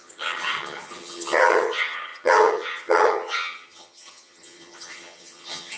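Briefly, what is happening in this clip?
Dog barking and yipping.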